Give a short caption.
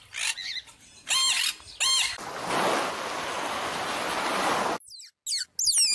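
A string of short animal-sound clips, one after another.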